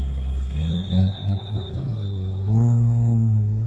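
Mitsubishi Pajero MKII turbodiesel engine revving hard under load as the 4x4 climbs a steep dirt slope. The throttle is blipped a couple of times about a second in, then held for a louder, sustained rev near the end.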